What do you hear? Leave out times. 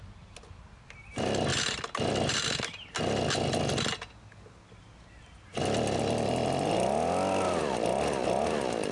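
Echo PB-2520 two-stroke leaf blower engine being pull-started: a series of short strokes of the recoil starter cord.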